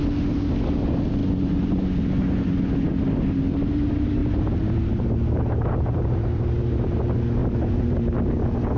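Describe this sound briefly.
Motorboat engine running under way, with water rushing along the hull and wind buffeting the microphone.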